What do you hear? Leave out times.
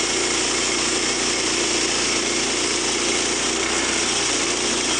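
Petrol engine of a Woodland Mills HM122 portable bandsaw sawmill running steadily while its band blade cuts through a pine log.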